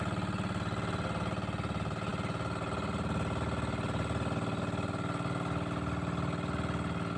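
Engine of a motorized outrigger fishing boat running steadily while the boat is underway, a loud even drone that cuts off suddenly near the end.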